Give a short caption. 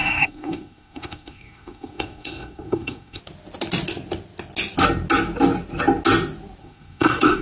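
Sharp metal clicks and scrapes, irregular and loudest early on, as a rusty steel lock body is worked back and forth on a steel drill bit held in a vise to push out a rusted spring.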